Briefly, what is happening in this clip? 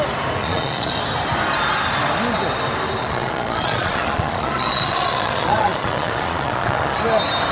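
Gym sound of an indoor volleyball match: spectators chattering, short high squeaks and sharp ball hits through the rally.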